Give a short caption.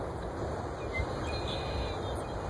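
Steady outdoor background noise with faint, short bird chirps now and then.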